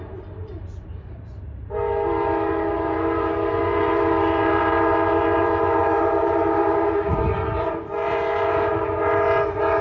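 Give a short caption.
Amtrak GE Genesis diesel locomotive sounding its air horn: a short blast.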